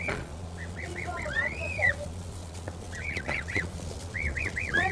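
Domestic goslings peeping: short, high arching calls in quick runs of three or four, with one longer, drawn-out call about two seconds in.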